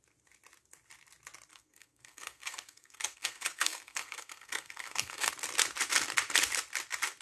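GAN XS 3x3 speedcube being scrambled by hand: its plastic layers click and clack as they are turned. The turns are sparse at first, become a fast, dense run after about two seconds, and stop abruptly near the end.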